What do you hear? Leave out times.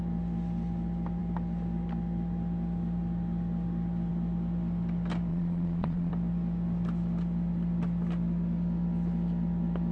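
Steady low electrical or mechanical hum, like a fan or appliance running.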